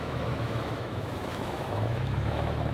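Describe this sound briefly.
Toyota FJ Cruiser's 4.0-litre V6 engine running while driving, its pitch rising and falling with the throttle, over a steady rush of tyre and road noise.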